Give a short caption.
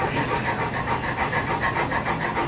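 Large black dog panting rapidly and evenly, mouth open and tongue out.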